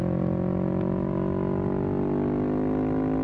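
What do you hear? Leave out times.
Loud 1993 Suzuki GS500E air-cooled parallel-twin engine through a Takkoni slip-on exhaust with the dB-killer removed, pulling under load.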